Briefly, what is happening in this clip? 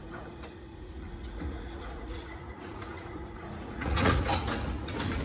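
Steel hoof-trimming crate holding a cow, rattling and clanking over a steady low hum.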